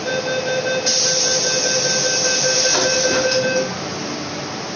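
MTR M-Train passenger doors closing: a steady warning tone sounds for about three and a half seconds, a loud hiss comes in about a second in, and the doors knock shut about three seconds in.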